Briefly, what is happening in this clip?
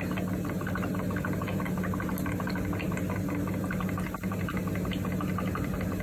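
Magenta ink bottle upended in the ink tank of a Canon Pixma G3420, faintly bubbling with many small irregular ticks as air rises into it while the ink drains into the tank. A steady low hum runs underneath.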